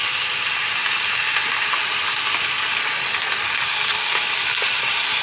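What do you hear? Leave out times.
Diced chicken sizzling in a small saucepan over a gas burner: a steady frying hiss with scattered small crackles.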